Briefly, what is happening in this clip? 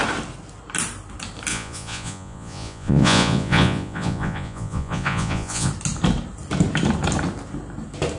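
Irregular clicking and rattling of plastic and metal parts as the chain-tensioning knob and sprocket cover of a Parkside PAHE 20-Li A1 cordless pole pruner are fitted and tightened by hand.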